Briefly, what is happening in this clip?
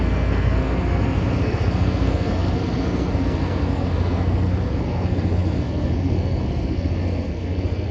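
Caltrain EMD F40PH diesel locomotive pulling a passenger train away: a loud steady engine drone.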